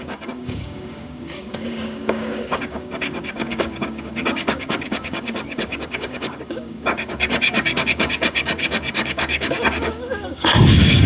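A 1916 Canadian one-cent coin scratching the coating off a paper lottery scratch ticket, faint at first, then louder in quick, even strokes several times a second in the second half, ending with a brief loud burst near the end.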